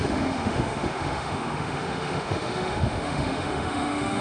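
New Holland TM190 tractor's six-cylinder diesel engine running steadily as the tractor drives past on the road.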